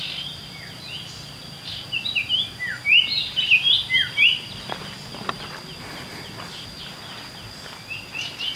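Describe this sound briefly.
Birds singing short rising phrases in repeated bouts over a steady high insect drone.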